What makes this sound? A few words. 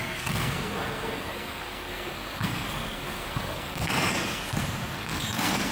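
basketball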